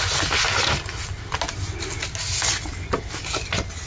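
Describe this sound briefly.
Thick hand-dyed paper pages of a handmade journal being turned and handled.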